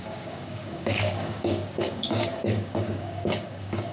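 A metal utensil knocking and scraping against a stainless steel bowl, about two strokes a second starting about a second in, as hot oil is stirred into murukku flour.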